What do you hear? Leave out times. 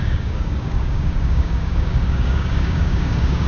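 Road traffic: cars driving by on a street over a steady low rumble.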